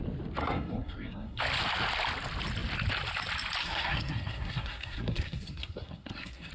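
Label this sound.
fish splashing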